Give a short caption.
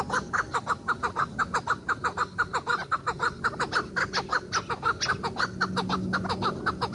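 Chukar partridges calling.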